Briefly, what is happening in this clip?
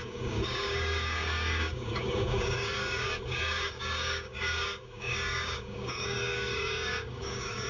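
Turning gouge cutting maple burl spinning on a wood lathe.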